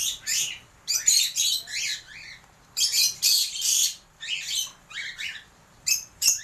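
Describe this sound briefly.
Cockatiels squawking and chirping: a steady run of short, harsh, high calls, some of them rising in pitch.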